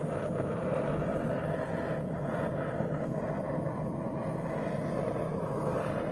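Handheld electric heat gun running steadily, its fan blowing hot air over wet acrylic pour paint to bring cells up to the surface.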